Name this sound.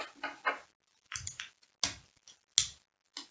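plastic construction toy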